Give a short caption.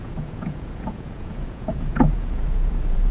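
Small ripples lapping and knocking against the hull of a Gheenoe skiff drifting in shallow water.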